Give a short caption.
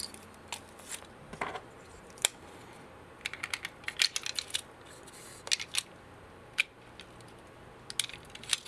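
Scattered sharp mechanical clicks, snaps and short ratcheting runs from a Pentax ME 35mm film SLR being loaded by hand: the back popped open, the film canister seated, the film advance lever wound and the back snapped shut.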